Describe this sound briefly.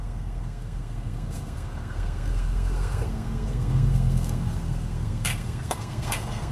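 Metal ladle clinking against a large steel wok while scooping out saucy capcay.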